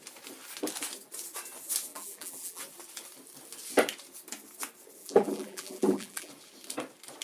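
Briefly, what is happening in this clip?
A large paper stencil sheet being handled and its backing peeled off on a steel bench: irregular crackling and rustling of paper.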